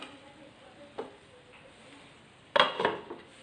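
Wooden spatula stirring chicken liver masala in a nonstick frying pan, with a few light knocks, then a glass lid set down on the pan with a clatter about three seconds in.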